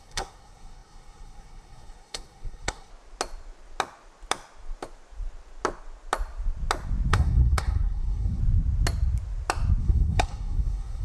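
Sharp knocks of wood being struck, about sixteen in all, in runs of roughly two a second. A loud low rumble comes in about six and a half seconds in and carries on under the knocks.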